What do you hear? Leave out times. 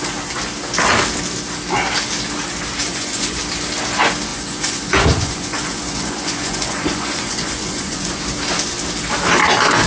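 Scattered clinks and clatter of dishes, a frying pan and utensils being handled.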